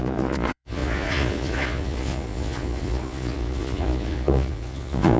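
Tap water running into a stainless-steel dish sink while something is scrubbed under it, with a couple of clanks about four and four and a half seconds in, over a steady low hum. Before a brief dropout near the start, a bus cart rolls through the dining room.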